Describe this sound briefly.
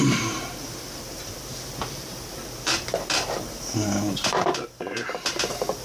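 Metal spoon and wire potato masher clinking, knocking and scraping against a small plastic tub while mashing overripe banana, in irregular runs of clicks and knocks.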